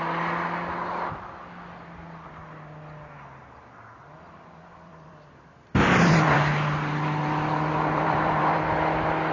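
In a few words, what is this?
car engine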